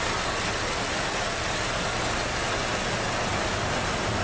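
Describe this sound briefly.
Dacia Logan pickup's petrol four-cylinder engine idling steadily under an open bonnet, with a constant hiss over it.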